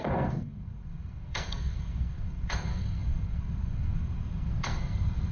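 Wooden fallboard of a Schmidt-Flohr upright piano being closed over the keys, landing with one loud thump about a quarter-second in. A low steady rumble follows, with three sharp clicks a second or two apart.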